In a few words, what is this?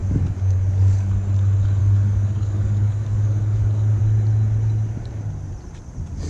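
vehicle engine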